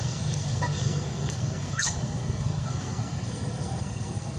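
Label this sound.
animal call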